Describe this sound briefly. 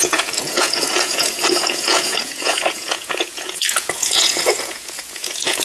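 Close-miked biting and chewing of sauced chicken wings, with meat pulled off the bone by hand. Many sharp clicks run throughout.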